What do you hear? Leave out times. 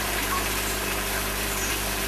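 Steady machine hum with several fixed low tones over an even rushing noise, the kind a recirculating fish-tank system's pump or aerator gives. A few faint, short high chirps come through it.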